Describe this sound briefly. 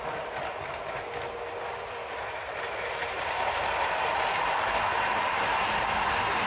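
LEGO model trains running on plastic track.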